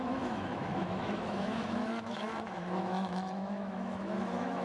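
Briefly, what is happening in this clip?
Several drift cars' engines revving hard, their pitch rising and falling over and over as the cars slide through the course in tandem. Tyres are squealing under the drift.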